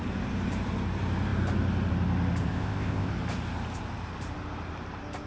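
A road vehicle passing by, its low hum growing louder to a peak about one and a half to two and a half seconds in and then fading away.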